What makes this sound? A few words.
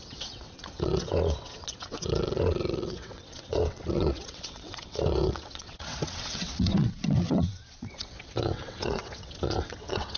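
pig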